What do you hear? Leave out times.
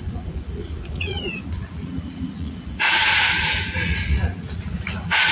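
A steady high-pitched insect drone, with a few short bird chirps.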